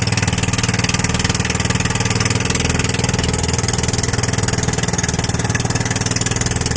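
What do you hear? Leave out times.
Small outrigger fishing boat's inboard engine running steadily at an even pace.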